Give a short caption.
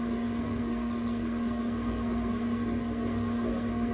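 Egg incubator's fan running with a steady, even hum.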